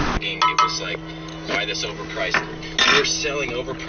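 Spoon and mug clinking: a few light clicks, then a louder clatter about three seconds in. A steady low hum runs underneath.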